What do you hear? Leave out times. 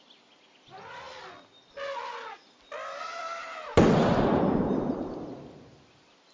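Three loud, drawn-out pitched calls.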